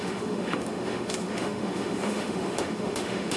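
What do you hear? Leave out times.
Slotted metal spoon spreading a wet, cheesy macaroni mixture in a baking dish: soft squishing with a few light clicks of the spoon against the dish.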